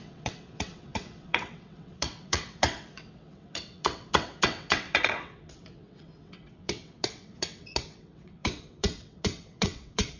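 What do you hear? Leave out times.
Hand hammer striking red-hot steel on an anvil face, rolling the bar's end into a tight scroll.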